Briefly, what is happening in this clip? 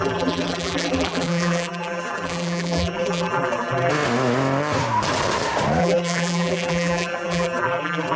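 Peugeot 208 Rally4's turbocharged 1.2-litre three-cylinder engine driven hard, its revs climbing and falling back again and again as it is worked through tight turns, with tyres squealing in places. The engine briefly goes quieter a few times as the driver lifts off.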